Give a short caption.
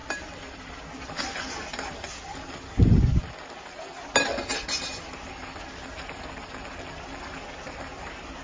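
Steel lid and cooking pan clattering on a gas stove as leafy greens are handled into the hot pan, over a steady sizzle. Sharp knocks come now and then.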